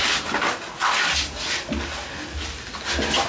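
Paper wallpaper strip rustling and rubbing as it is handled and pressed onto a glued wall, in a few short rustles.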